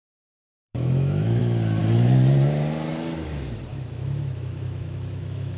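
A motorcycle engine cuts in suddenly about a second in, revs up with a rising pitch, then drops back to a steady idle.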